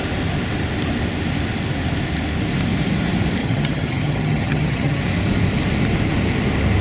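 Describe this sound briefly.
A vehicle driving through deep floodwater, its engine humming low under the hiss of water spraying off its tyres.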